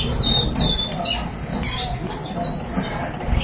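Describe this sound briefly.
Agate red mosaic canaries singing: a string of short high chirps.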